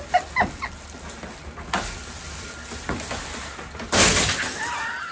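Rainwater pooled in a plastic sheet over a hole in a van roof sloshing and spilling off as the sheet is pushed up from below, with a short loud rush of water about four seconds in.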